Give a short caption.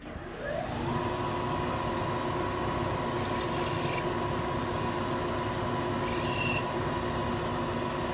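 A few light clicks as a bit is fitted in the drill chuck.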